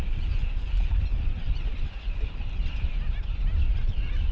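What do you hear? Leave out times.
Wind rumbling steadily on the microphone, with many short bird calls scattered through it.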